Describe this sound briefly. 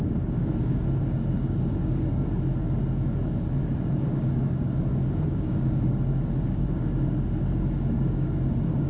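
Steady cabin noise inside a Boeing 777-200ER: a constant rush with a strong low hum that does not change.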